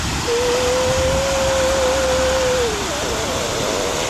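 A woman humming one long, thoughtful 'hmm' at a steady pitch that dips away at the end, over a steady background rush of outdoor noise.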